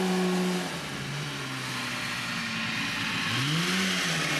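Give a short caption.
Riding lawn mower powered by a Rotax snowmobile engine, revved up and down repeatedly.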